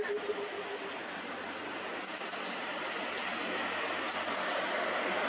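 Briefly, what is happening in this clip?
Outdoor natural ambience: high thin chirps of small birds or insects come in short clusters of two to four, over a steady hiss that slowly grows.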